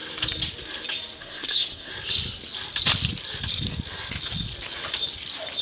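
Small child's bicycle with training wheels rolling over pavement, rattling and clicking irregularly.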